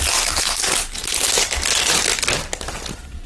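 Crinkling and tearing of a trading-card pack wrapper as a 2020 Bowman Draft Jumbo pack is torn open and handled. The crackle is dense at first and dies away about two and a half seconds in.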